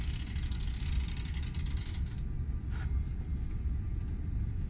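S70 disc-spring starter on a Cummins NT855 being wound by its hand lever, a fast, dense rattle with hiss that stops about two seconds in as the springs reach the yellow mark. A steady low rumble runs underneath.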